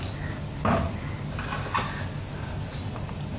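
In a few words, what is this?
toddler play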